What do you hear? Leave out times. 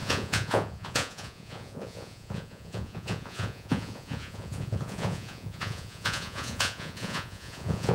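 Irregular clicks, knocks and rustling of cables and equipment being handled behind a TV and media cabinet while network cables are unplugged and replugged.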